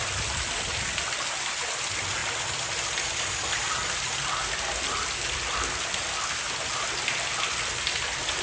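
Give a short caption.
Water running steadily from a small artificial waterfall into a rock pool, an even rushing hiss with no breaks.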